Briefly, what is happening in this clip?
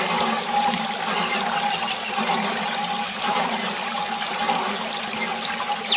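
Water trickling and splashing from a thin plastic tube into a small plastic toy tank, over a steady hum.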